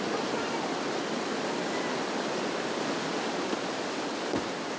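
River whitewater rapids rushing steadily. A single sharp knock sounds about four and a half seconds in.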